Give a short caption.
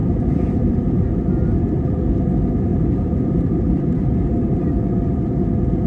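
Steady cabin noise of an Airbus A320 taxiing, heard from a window seat by the wing: the engines hum evenly over a low rumble from the wheels on the taxiway.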